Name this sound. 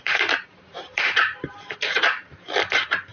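knife chopping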